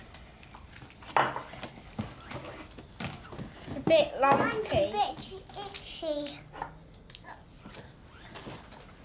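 A young child's voice making wordless sounds with a pitch that rises and falls, loudest about three and a half to four and a half seconds in. Around it come short soft knocks and pats as hands work a wet cornflour and water mixture in a tray.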